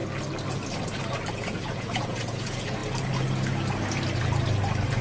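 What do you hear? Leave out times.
Soft scratching and crumbling of potting soil as a thin stick pokes planting holes and cuttings are pressed in along the rim of a plastic pot, with many faint small ticks over a steady low hum.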